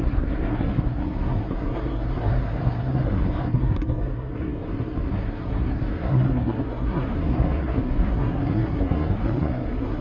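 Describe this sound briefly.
Steady rush of wind over the microphone mixed with the rolling road noise of a vehicle descending at speed on asphalt.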